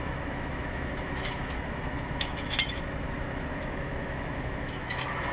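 A steady engine rumble, with a few sharp metallic clicks and clinks over it in small clusters: about one and a half seconds in, twice between two and a half and three seconds, and near the end.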